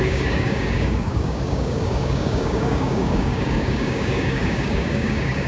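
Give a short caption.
Kawasaki M8 electric multiple-unit train standing at the platform, its onboard electrical equipment giving a loud, steady hum.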